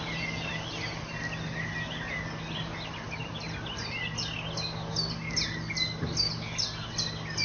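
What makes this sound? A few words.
grebe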